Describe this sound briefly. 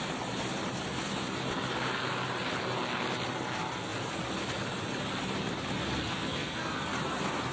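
Westland Sea King helicopter turning on the ground, its twin turbines and five-blade main rotor running at a steady level.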